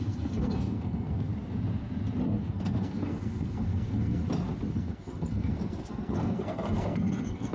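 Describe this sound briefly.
Mercedes Econic refuse lorry running with its rear bin lifter working. The lifter raises and tips blue wheelie bins into the hopper with a steady low hum, over repeated bangs and clattering as bins knock against the lift and recyclables fall in.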